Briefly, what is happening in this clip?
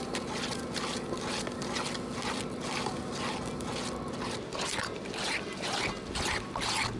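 Metal spoon stirring flour-and-water batter in an aluminium bowl: irregular scraping and sharp clinks of the spoon against the bowl.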